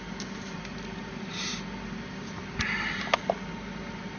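A brief rustle and then two small sharp clicks about three seconds in, from a thumb pressing the scroll button of a Peak Atlas DCA55 semiconductor analyser, over a steady low hum.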